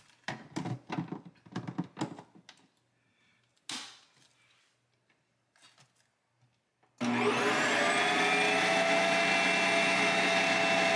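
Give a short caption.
Ninja Creami Breeze ice cream maker re-spinning a pint of frozen ice cream base after milk was added to loosen a crumbly first spin. First a series of clicks and knocks as the pint is handled and locked in.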